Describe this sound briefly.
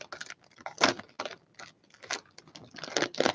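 Foil wrapper of a hockey card pack crinkling and crackling as it is peeled open by hand.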